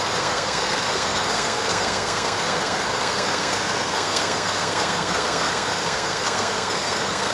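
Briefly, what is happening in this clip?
Steady, even rushing background noise.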